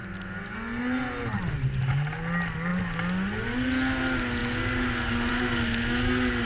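Ski-Doo 800 snowmobile's two-stroke engine running while riding. The revs dip briefly about one and a half seconds in, then climb and hold steady at a higher pitch as it gets louder.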